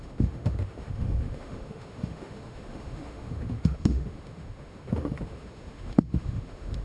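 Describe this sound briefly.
A canoe being hauled by hand under overhanging tree branches: branches rustle and scrape, with a few sharp knocks and cracks.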